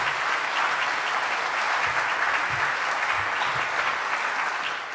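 Audience applauding, a dense even clatter of many hands clapping, tapering off near the end.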